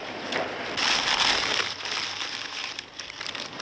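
Newspaper being unwrapped and crumpled by hands, rustling and crinkling, loudest from about a second in.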